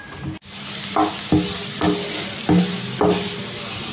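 Chopped ginger and green chilies sizzling in oil in a nonstick kadai while a wooden spatula stirs them, knocking against the pan five times, each knock with a short ring. The sizzling comes in about half a second in.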